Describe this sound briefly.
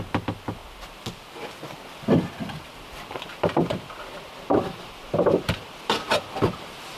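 Galvanized metal pail being handled on a wooden step: a quick run of light taps.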